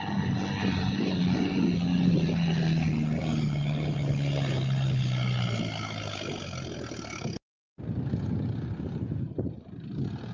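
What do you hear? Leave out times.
Mahindra 585 tractor's diesel engine pulling up a sand dune, its engine speed falling steadily as it climbs under load.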